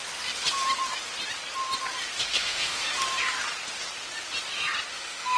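Double-barred finch calling: short nasal notes repeated four times, about one to two seconds apart, among quick high chirps over a steady background hiss.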